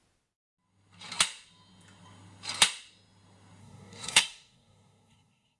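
Percussion whip cracking three times, about a second and a half apart, each a sharp crack.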